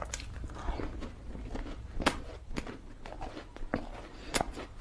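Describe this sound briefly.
Close-miked eating sounds: chocolate cookie pieces and cream cake being bitten and chewed, with many crisp crunches and wet mouth clicks throughout, over a low steady hum.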